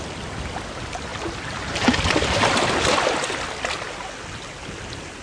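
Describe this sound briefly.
Sea waves breaking on the shore.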